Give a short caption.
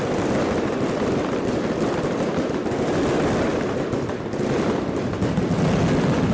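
A long string of firecrackers going off in rapid, unbroken bangs, a dense continuous crackle.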